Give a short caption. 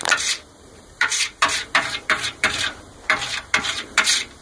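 A cat licking close to the microphone.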